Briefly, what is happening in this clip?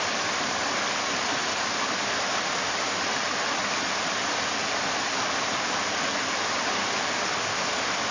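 Small staircase waterfall on a forest creek, falling in steps into a shallow rocky pool: a steady, unbroken rush of water, more hiss than rumble.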